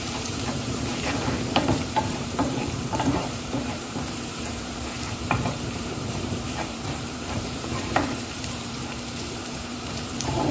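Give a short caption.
Minced garlic sizzling in olive oil in a non-stick frying pan, sautéing toward golden brown, while a wooden spatula stirs it with short scraping and tapping strokes against the pan. A steady low hum runs underneath.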